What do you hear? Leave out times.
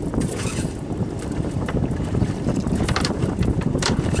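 Fishing reel's drag buzzing in two long runs as a big bat ray pulls line off against the bent rod, over a steady rumble of wind on the microphone.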